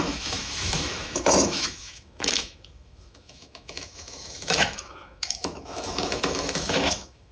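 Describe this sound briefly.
Utility knife drawn through a thick foam floor tile along a steel ruler.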